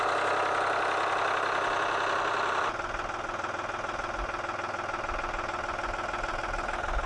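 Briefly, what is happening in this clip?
New Holland tractor's diesel engine running steadily while its front loader and log grapple handle a log.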